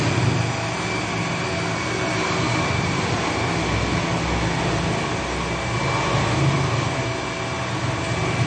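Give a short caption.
AEG RX9 robot vacuum cleaner running.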